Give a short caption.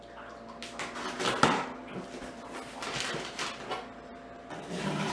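A box cutter slitting the tape on a large cardboard shipping box, with scattered knocks and scrapes of the cardboard.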